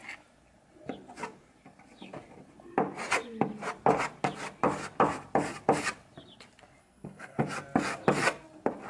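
Small putty knife scraping and spreading a wood filler paste of sawdust mixed with wood glue into the cracks of a wooden door, in quick repeated strokes, about two to three a second, that start about two and a half seconds in after a few quieter scrapes.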